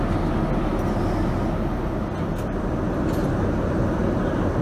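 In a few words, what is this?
aircraft cabin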